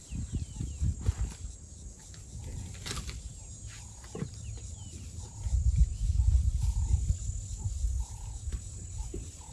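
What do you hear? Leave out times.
African elephants browsing on a bush: rustling and snapping of branches.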